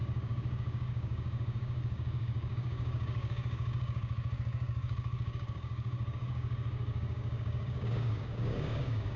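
KTM RC 200 BS6's single-cylinder 200 cc engine idling steadily with an even pulsing beat, heard through its underbelly exhaust. Near the end there are two brief louder bursts.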